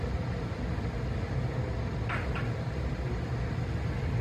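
Steady low background hum with two faint clicks about halfway through.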